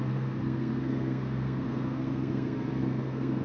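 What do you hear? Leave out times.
A ferry's engine running with a steady low drone, heard from on board, under an even hiss.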